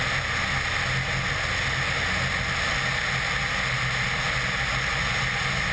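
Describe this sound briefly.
BD-4 light aircraft in flight, heard from a wing-mounted camera: its piston engine and propeller drone steadily, mixed with the rush of wind over the camera.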